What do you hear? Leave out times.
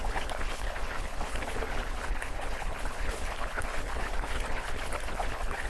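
Steady rushing noise like a flowing stream, unchanging throughout, over a constant low hum.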